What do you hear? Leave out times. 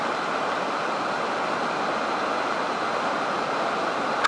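Floodwater pouring over Tallowa Dam's wall and churning in the deep, turbulent pool below: a steady, heavy rushing of water. The dam is overtopping in major flood, about 2.7 m above its crest.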